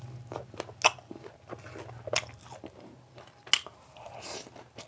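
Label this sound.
chewing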